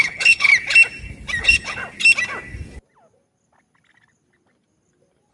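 Grey francolins calling: a quick run of shrill, repeated notes sweeping up and down in pitch, which cuts off suddenly about halfway through.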